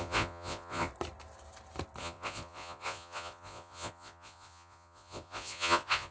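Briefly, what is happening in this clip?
Deck of oracle cards being shuffled by hand: an irregular stream of sharp clicks and slaps as the cards knock together.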